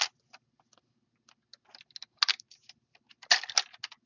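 Lego-brick gumball machine being worked by hand: sharp plastic clicks and rattles of its mechanism and balls, in three clusters (at the start, about halfway through and near the end) with small clicks between.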